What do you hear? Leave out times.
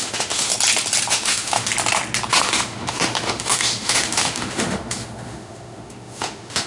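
Foil Pokémon booster pack wrapper crinkling and tearing as it is opened by hand.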